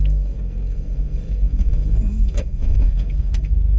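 Car on the move: a steady low engine and road rumble, with light regular ticks near the end.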